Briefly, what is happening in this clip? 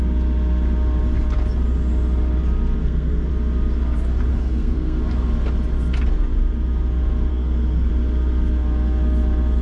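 Volvo excavator's diesel engine running under load with a steady deep drone, heard from inside the cab, with occasional knocks as the bucket digs into the soil.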